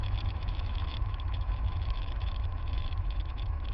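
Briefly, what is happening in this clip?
Car traffic creeping in a jam, heard from a camera on a front bumper close to the road: a steady low rumble of engines and tyres.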